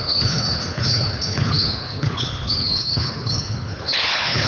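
Basketball game on a hardwood gym floor: sneakers squeak over and over in short high squeals while the ball is dribbled in low thumps. A brief louder rush of noise comes a little after four seconds.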